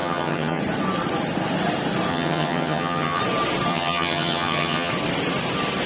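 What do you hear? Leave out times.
Busy street-market ambience: a steady din with a motor vehicle engine running and faint distant voices.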